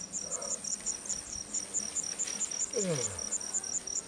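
Crickets chirping at night in a steady, high pulsing, about six pulses a second. About two and a half seconds in, a man makes a short vocal sound that slides down in pitch.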